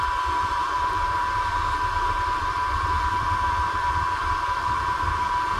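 Steady machine whine over a hiss, holding one pitch with no clicks or knocks.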